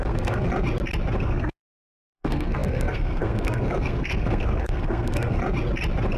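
Loud, distorted rumble with crackles on a body-worn camera's microphone, cutting out completely for under a second about two seconds in.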